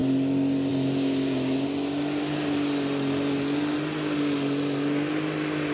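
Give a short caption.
Super Stock pulling tractor's turbocharged diesel engine running hard through a pull against the brake sled.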